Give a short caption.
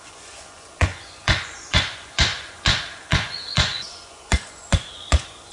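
Wood being chopped.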